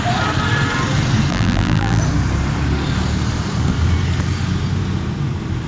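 Street traffic: small motorcycles and a motor scooter riding past, giving a steady low engine rumble.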